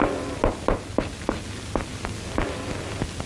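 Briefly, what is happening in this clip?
Footsteps dubbed onto a film soundtrack.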